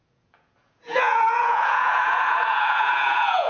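A woman's scream of distress, starting about half a second in and held steady on one pitch for about three seconds before falling off at the end.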